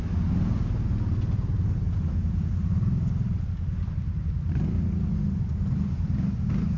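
ATV engine running steadily under way, a loud low rumble, with a couple of brief knocks over it later on.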